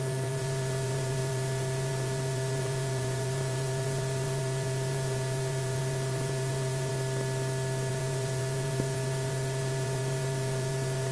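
Steady electrical hum over a faint hiss, the background of an old film soundtrack, with one small click about eight and a half seconds in.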